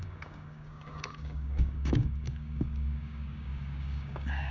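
Handling clicks and knocks from a pleated RV window blind and its metal head and bottom rails being worked on a table, a few sharp taps spread over the first three seconds. Over them a steady low hum sets in about one and a half seconds in and grows.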